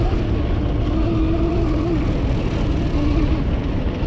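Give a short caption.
Electric dirt bike's QS138 brushless motor and reduction gearing whining, the pitch wavering up and down, over a steady low rush of noise.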